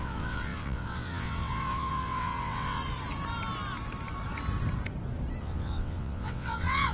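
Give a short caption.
Players and teammates on the sideline of a women's ultimate frisbee game calling and shouting to one another during play, many short overlapping calls over a steady low noise.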